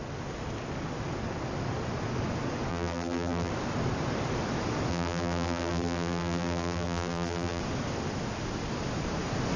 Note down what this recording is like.
Sur le chemin du phare de Ploumanac'h, début de la nuit, beaucoup de vent dans les arbres, toute les branchent bougent. On the lighthouse path, after sunset, a lot of wind on the trees makes branchs movent. /Oktava mk012 ORTF & SD mixpre & Zoom h4n